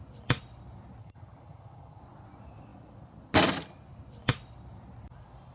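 A basketball striking the rim and backboard of a portable hoop with a short ringing clang, then a sharp bounce on the paver patio just under a second later. This happens twice, about four seconds apart.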